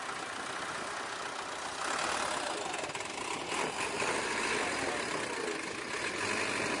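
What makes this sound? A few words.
tractor engine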